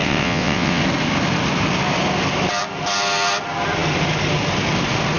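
Fire engines driving past close by, their engines running, with an air horn blast about two and a half seconds in that lasts roughly a second.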